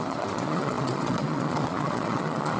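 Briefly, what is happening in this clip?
Miniature railway train running steadily behind a steam locomotive, heard from an open passenger carriage: a continuous rumble of wheels running on the rails. The locomotive is a scale model of Southern Railway rebuilt Merchant Navy-class 4-6-2 No. 35004.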